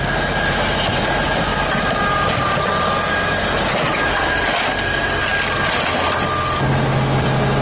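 Steel car body being crushed by an excavator bucket: sheet metal crunching and splintering, with thin high squeals. Under it runs the excavator's air-cooled three-cylinder Deutz diesel, which grows louder about six and a half seconds in as it takes the load.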